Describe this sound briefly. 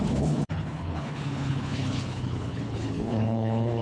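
Race car engines, an Alfa Romeo 145 Cup among them, running and revving as the cars pull away, the engine pitch rising and falling.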